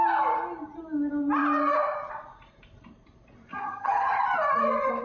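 A puppy howling and whining in three drawn-out calls that fall in pitch, the last starting about three and a half seconds in.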